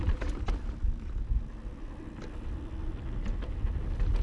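Mountain bike rolling fast down a dirt trail, with wind buffeting the action camera's microphone and tyre noise, punctuated by sharp clicks and rattles from the bike over bumps.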